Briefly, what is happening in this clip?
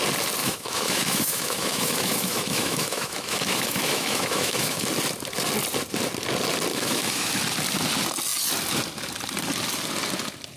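Plastic sack of small gravel crinkling and rustling as it is handled and tipped, with the stones pouring out and clattering onto weed membrane in a dense crackle of small clicks.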